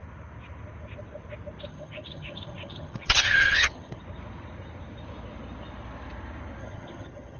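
A scoped hunting rifle firing once: a sudden loud report a little over three seconds in, lasting just under a second with a ringing tone.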